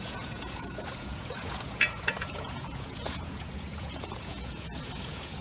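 A metal frying pan set down on the grate of a portable gas stove: two quick clanks with a brief ring about two seconds in, over a faint steady low rumble.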